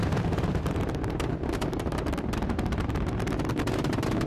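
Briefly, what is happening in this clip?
Space Shuttle Atlantis's launch heard from about three miles away: the deep, continuous rumble and crackle of its solid rocket boosters and main engines, very loud.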